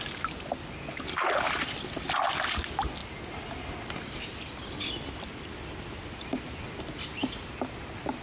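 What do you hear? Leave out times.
Light water splashes, drips and sloshing in shallow muddy water as a wet fishing net is pulled up by hand.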